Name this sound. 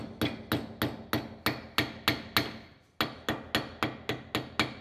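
hammer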